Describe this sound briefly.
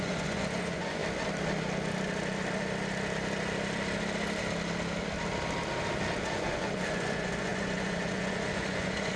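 Quarter midget race car's engine running steadily, heard from on board the car. Its pitch rises and falls slightly a few times as the car circles the track.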